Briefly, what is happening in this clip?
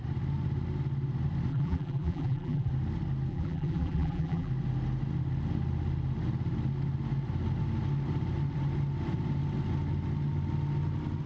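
Motorcycle engine running at a steady cruise inside a road tunnel.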